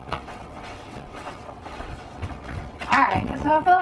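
Small paint roller worked up and down a wallpapered wall, a run of soft, irregular scuffing strokes. Near the end a woman's voice comes in.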